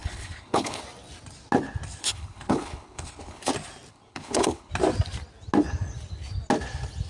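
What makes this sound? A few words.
chopping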